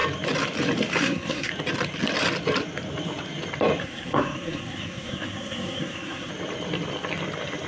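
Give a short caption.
Noodles in a thin tomato sauce bubbling in an aluminium cooking pot, with a wooden cooking stick stirring and scraping through them.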